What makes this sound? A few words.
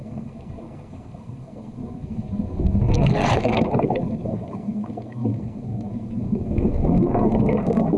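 scuba bubbles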